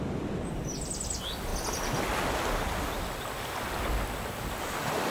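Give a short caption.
Sea surf washing in slow swells, with wind rumbling on the microphone.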